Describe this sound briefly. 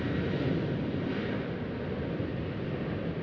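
Airbus A320-216's CFM56 jet engines running at taxi power as the airliner rolls past: a steady rush with a faint high whine.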